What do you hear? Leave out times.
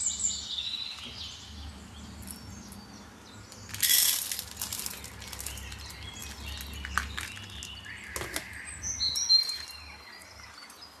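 Small birds chirping and singing in short high phrases, several times over.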